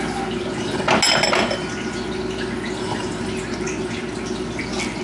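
Crystal stemmed glasses clinking as they are shifted about, a short clatter with a ringing tail about a second in, over a steady low hum.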